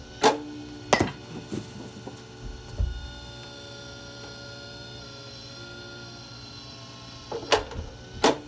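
Sharp knocks from batting practice with a spring-loaded pitching machine: the machine firing and a bat hitting the ball. There are three knocks close together near the start, a dull thud about three seconds in, and three more knocks near the end as the next pitch comes.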